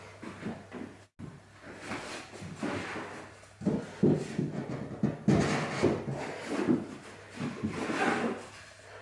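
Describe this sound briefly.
MDF shelf and divider boards being fitted into the housing joints of a bookshelf carcass: a run of irregular wooden knocks, taps and short scrapes.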